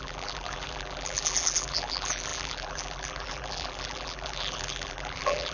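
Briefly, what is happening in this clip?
Steady rain hiss with birds calling over it.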